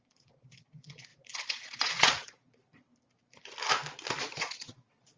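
Foil wrapper of a hockey card pack crinkling and tearing in two bursts of about a second each, with light clicks of cards being handled in between.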